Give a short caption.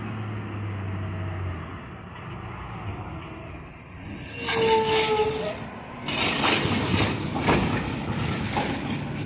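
Mack side-loader garbage truck approaching and pulling up to the curb, its engine getting louder as it nears.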